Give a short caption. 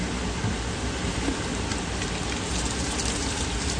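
Liquid poured from a plastic jug splashing through a wadded microfiber towel and onto wet pavement.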